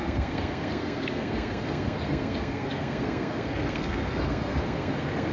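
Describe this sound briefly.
Steady rush of a fast-flowing rocky river.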